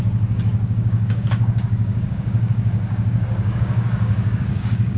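Steady low motor rumble with a fast flutter, with a few faint clicks about one and a half seconds in.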